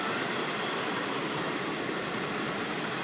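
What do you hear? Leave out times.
Orange diesel-electric locomotive hauling a train of blue passenger coaches slowly past: engine running with wheels rolling on the rails.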